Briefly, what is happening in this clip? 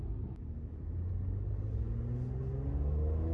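Mercedes-AMG C43 accelerating through the gears, heard from inside the car. The engine and exhaust note climbs in pitch.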